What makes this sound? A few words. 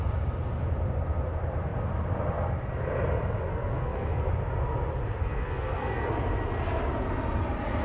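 aircraft engine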